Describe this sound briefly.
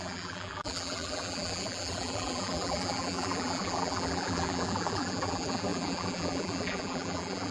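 RC scale crawler running over gravel and rock: the whine of its 540 45T brushed motor and geared drivetrain, with tyres crunching on the stones.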